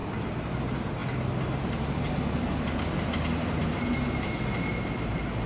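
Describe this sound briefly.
New York City Subway 7 line train running along the track, wheels clattering on the rails with faint wheel squeal.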